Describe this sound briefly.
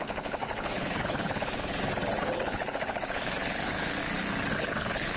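Yamaha Mio Sporty scooter's single-cylinder four-stroke engine running with a steady, rapid metallic clatter. The knock comes from a loose connecting rod and a damaged piston worn from running without oil, left unrepaired.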